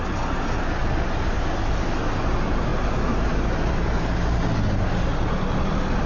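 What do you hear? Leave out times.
City street noise: a steady rumble of passing traffic with an even wash of outdoor noise.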